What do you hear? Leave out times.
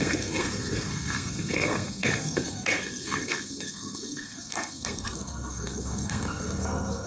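Tempering of chillies, garlic and curry leaves sizzling and crackling in hot oil in a cooking pot.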